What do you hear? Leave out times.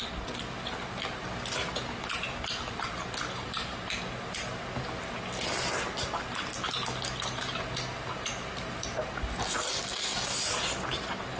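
Wet eating sounds of a person biting and chewing octopus tentacles: many short smacking clicks, with a few longer slurps through the stretch.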